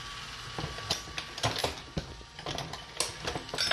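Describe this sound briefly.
Metallic clicks, clinks and knocks from a Dillon XL750 progressive reloading press as brass .223 cases and bullets are handled and seated on the shellplate.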